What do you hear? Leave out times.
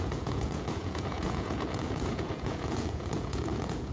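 Aerial fireworks in a dense barrage.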